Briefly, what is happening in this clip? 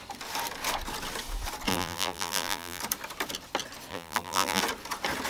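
Thin bamboo strips being woven by hand into a flat mat: a dense, irregular crackling and clicking as the strips are lifted, bent and pushed into place.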